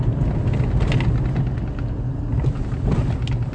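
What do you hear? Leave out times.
A vehicle's engine running while on the move, a steady low rumble.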